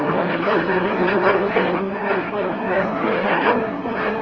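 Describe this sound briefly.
Airplane engine noise as an aircraft flies past, loud and continuous.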